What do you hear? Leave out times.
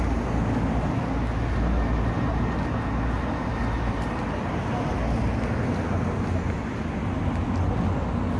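City street traffic: a steady hum of car engines and tyres.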